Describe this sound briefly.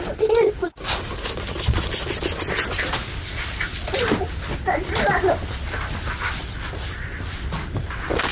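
Kitchen counter being wiped down and small items handled, with scattered light knocks and scrapes. A few brief voice sounds can be heard in the background.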